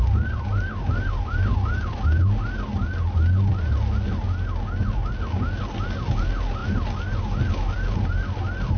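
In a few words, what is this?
siren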